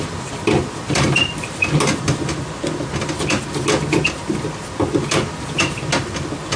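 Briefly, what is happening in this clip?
A screwdriver turning screws into a CD player's sheet-metal back panel: irregular clicks and ticks of metal on metal.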